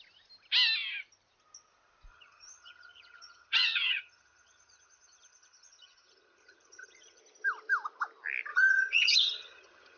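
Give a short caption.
Golden-winged cacique singing.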